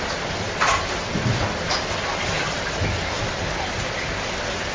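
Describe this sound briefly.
Steady patter of falling water with a few scattered sharp clinks and knocks.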